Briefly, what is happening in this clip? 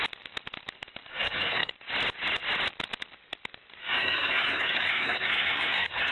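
Radio-controlled motorcycle running, heard through its shaking onboard camera: a loud rattling noise with a motor whine that rises and falls in pitch. The sound cuts out and comes back again and again in short, irregular gaps.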